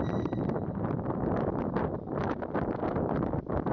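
Gusty wind buffeting the microphone in uneven surges, over a steady low rumble from an NS mDDM double-deck electric train.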